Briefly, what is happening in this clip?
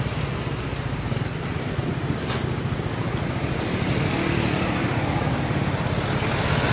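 Steady drone of road vehicles on the move.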